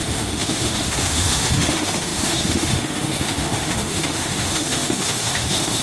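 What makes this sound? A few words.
shopping cart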